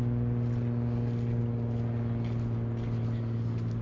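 A steady low hum holding one pitch throughout, with the light crunch of footsteps on a dirt path every second or so.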